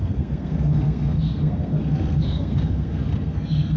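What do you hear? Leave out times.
Car engine and tyres heard from inside the moving car's cabin: a steady low hum.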